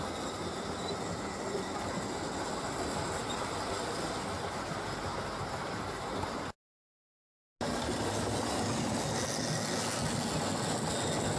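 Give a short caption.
Model railway locomotives and goods wagons running on the layout's track: a steady running noise of small electric motors and wheels on the rails.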